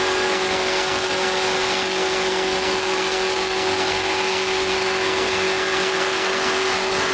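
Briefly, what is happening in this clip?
Stock car's V8 engine running hard at high, nearly constant revs at racing speed, heard from inside the cockpit.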